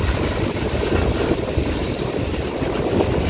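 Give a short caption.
Freight train boxcars rolling across a steel girder bridge: a steady low rumble of wheels on rail.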